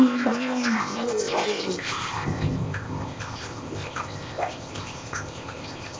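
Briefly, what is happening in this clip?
Water running from a handheld shower head into a bathtub and splashing while a small child is rinsed.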